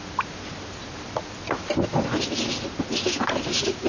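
A few faint knocks and clicks of glass canning jars being set into a water-filled canning pot, with light splashing.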